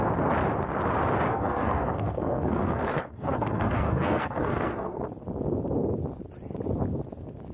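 Snowboard sliding and turning through deep powder snow: a rushing hiss mixed with wind buffeting the microphone, dipping briefly about two and a half seconds in and rising and falling with the turns after that.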